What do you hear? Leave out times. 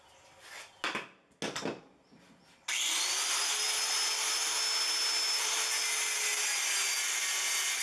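Two sharp knocks.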